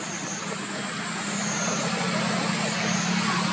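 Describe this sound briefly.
Outdoor ambience.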